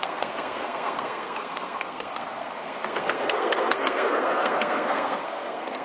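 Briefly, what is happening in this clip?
Miniature 7¼-inch gauge steam locomotive and riding car running along the track, heard from on board.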